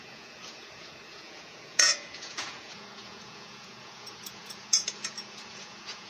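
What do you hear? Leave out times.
Metal spoon clinking against a stainless steel bowl while stirring coated potato strips.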